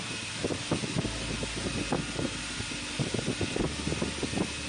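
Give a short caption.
Old electric bench grinder running with a steady low hum, with irregular light clicks and taps of small aluminium moka pot parts being handled on the bench.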